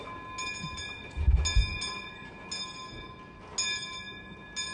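A bell tolling about once a second, each stroke ringing on into the next. There is a short low thump about one and a half seconds in.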